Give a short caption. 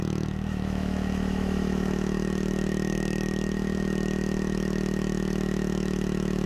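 Honda Monkey 125's single-cylinder four-stroke engine running under way, its note dropping and climbing again several times as the throttle and gears change.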